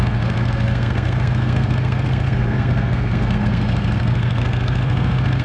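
Motorcycle engine running at a steady cruising speed while riding: a loud, even drone that does not rev up or down.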